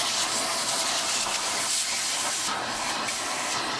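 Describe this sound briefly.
Shop vacuum running and sucking sawdust out of freshly CNC-cut plywood: a loud rushing hiss over a steady motor whine.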